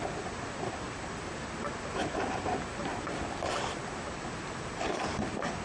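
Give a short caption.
Small cardboard toy box being handled and turned in the hands.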